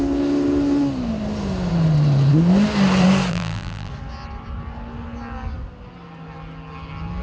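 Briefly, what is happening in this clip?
Off-road race UTV engines running at high revs as they pass close by, the pitch sweeping up and down with throttle and gear changes.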